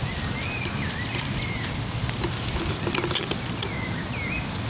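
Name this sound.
coypu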